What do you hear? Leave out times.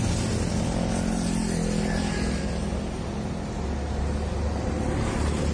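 Road traffic passing, with the diesel engine of a Volvo FL10 360 6x2 tipper truck running as it approaches and drives past.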